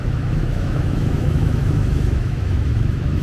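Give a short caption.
Steady road traffic noise: vehicles running past with a continuous low rumble.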